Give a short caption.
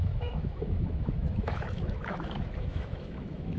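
Wind buffeting the microphone, with water lapping around kayaks and a few short knocks.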